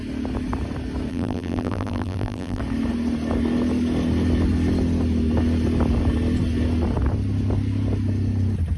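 ATV (quad bike) engine running steadily while riding, with scattered clatter on top. Near the end the steady drone gives way to an uneven pulsing engine sound at idle.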